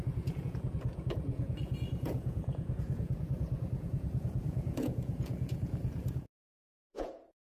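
Small engine running with a rapid, even low throbbing and a few knocks, cut off abruptly about two-thirds of the way in, followed by silence broken by a couple of brief sounds.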